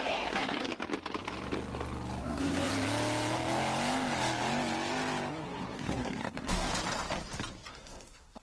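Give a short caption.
Electric motor and gear drive of a radio-controlled toy jeep whining, its pitch rising and falling with the throttle as it climbs loose gravel.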